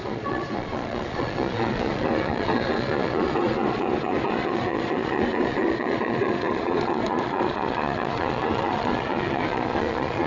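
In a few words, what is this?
model train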